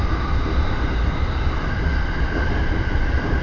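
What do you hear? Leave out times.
Electric commuter train running at speed, heard from inside the driver's cab: a steady low rumble of wheels on rail with a steady higher hum over it.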